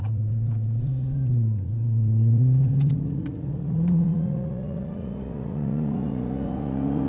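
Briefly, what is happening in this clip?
Dodge Challenger SRT Hellcat's supercharged V8 accelerating hard through the gears on the factory intake, its pitch rising and falling back at each upshift.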